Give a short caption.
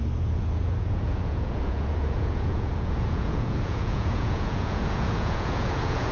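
Steady rushing wind and road noise from a car driving along a mountain road, heaviest in the low end.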